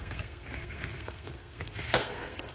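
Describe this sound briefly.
Fleshing knife scraping meat and membrane off a fox pelt on a wooden fleshing beam, in irregular strokes.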